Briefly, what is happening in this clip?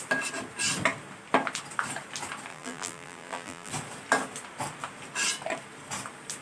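Metal spatula clinking and scraping against a steel wok while stirring and lifting pork-skin chicharon in hot oil, in irregular clinks and knocks.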